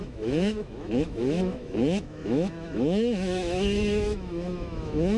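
65cc two-stroke motocross bike engine revving hard in quick surges, about six rising revs in the first three seconds, then held at steady high revs for over a second before revving up again near the end.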